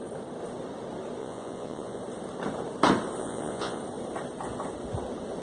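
Steady background hiss with a few light taps and knocks, the clearest about two and a half seconds in, as makeup and a brush are handled.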